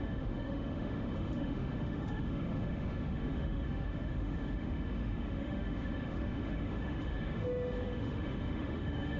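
Airbus A320's IAE V2500 turbofan engines at takeoff thrust, heard from the cabin over the wing during liftoff and initial climb. A loud, steady rumbling noise with several steady high whining tones from the engines above it.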